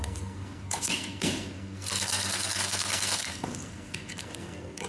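Ice rattling in a stainless-steel shaker tin and tipped into a plastic cup: a couple of sharp clinks, then a dense clatter lasting over a second in the middle, then a few more clinks.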